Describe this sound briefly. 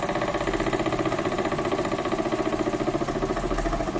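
Burnac Vulcan model steam engine running steadily under steam: a quiet, rapid, even beat from the small engine, with a faint hiss of steam.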